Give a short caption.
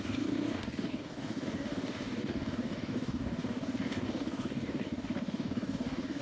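KTM 500 EXC-F dirt bike's single-cylinder four-stroke engine running at low, steady revs while ridden, with a few short throttle blips.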